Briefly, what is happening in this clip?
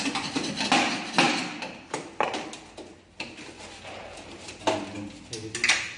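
Irregular knocks and metallic clatter from the sheet-metal housing of an exhaust fan being handled and fitted.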